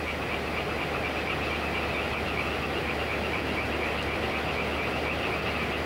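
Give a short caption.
A night frog chorus: a quick, even run of high croaks over a steady background hiss.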